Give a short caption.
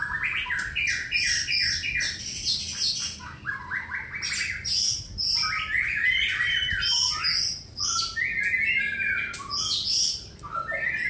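Songbirds singing and chirping almost without pause, in quick runs of rapidly repeated notes, some stepping down in pitch, and short trills.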